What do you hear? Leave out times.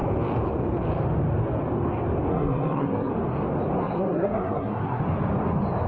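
HAL Tejas fighter's GE F404 turbofan jet engine during a display flight, a loud, steady rush of jet noise.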